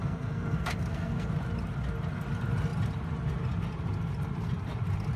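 Auto-rickshaw engine running steadily as the three-wheeler drives along a gravel road, heard from inside the cab, with a sharp knock about half a second in.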